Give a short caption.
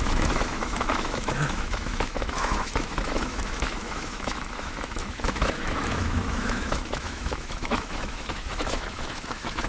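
Mountain bike riding down a wet dirt trail, heard from a chin-mounted action camera: a steady rushing noise with a heavy low rumble, and many small clicks and knocks from the bike rattling over rough ground.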